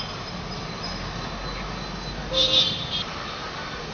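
Street traffic noise, steady and low, with a short, high vehicle horn toot about two and a half seconds in.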